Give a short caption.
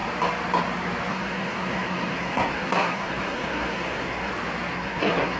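Scattered light clicks and knocks from handling a balance-bike frame while plastic headset cups are pressed into its head tube by hand.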